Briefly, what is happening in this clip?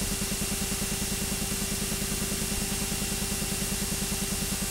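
8mm film projector running: a rapid, even clatter from the film advancing through the gate over a steady motor hum and tape hiss.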